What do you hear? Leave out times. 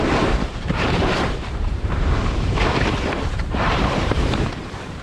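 Skis turning on steep snow: a series of swooshes as the edges scrape through each turn, with wind buffeting the microphone.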